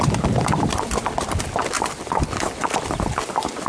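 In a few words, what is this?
horse hooves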